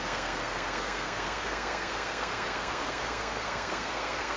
Sony PCM D100 with built-in mics